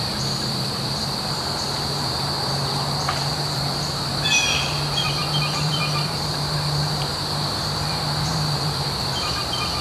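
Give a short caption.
Outdoor ambience.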